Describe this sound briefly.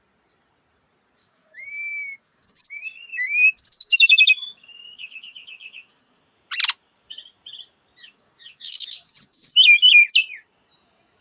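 Brown-chested jungle flycatcher singing.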